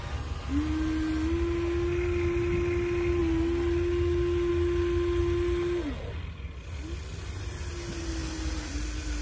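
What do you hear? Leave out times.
Huina 1593 RC excavator's electric motors whining as it slews and works its boom, arm and bucket.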